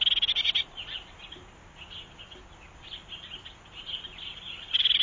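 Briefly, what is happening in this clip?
Small garden birds chirping and twittering densely and continuously.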